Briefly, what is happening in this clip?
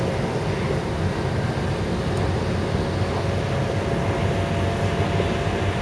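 Shinkansen bullet train running at speed, heard from inside the passenger cabin: a steady low rumble with faint thin whining tones above it.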